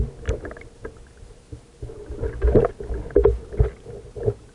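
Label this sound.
underwater swimming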